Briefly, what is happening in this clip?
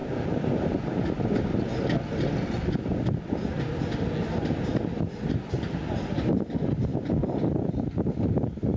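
Wind buffeting a camcorder's built-in microphone on an open ship deck: a steady, loud rumble that flutters and gusts without a break.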